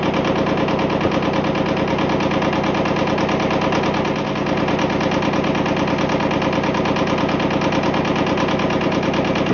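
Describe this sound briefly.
Yanmar 155D diesel tractor engine idling steadily.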